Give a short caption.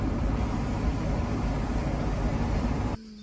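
Steady loud road and wind noise of a 4x4 pickup driving at speed, heard from inside the cab.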